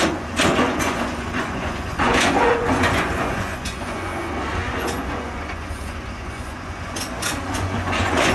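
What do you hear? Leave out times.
Komatsu PC200 excavator's diesel engine running steadily under load while its bucket digs into loose quarry rock.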